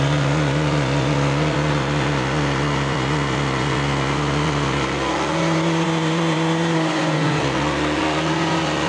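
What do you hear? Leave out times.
Honda Vario scooter's single-cylinder four-stroke engine idling.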